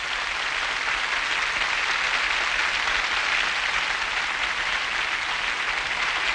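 Large congress audience applauding steadily, a dense unbroken clatter of many hands clapping.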